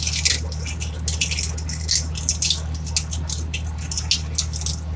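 Dry bay leaves being crushed between fingers: a run of short, crisp crackles, irregular and stopping near the end, over a steady low hum.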